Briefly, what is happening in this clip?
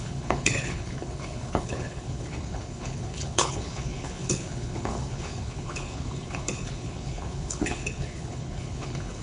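A metal fork clinking and scraping against a plate as salad is picked up, in scattered short clicks, over a steady low hum.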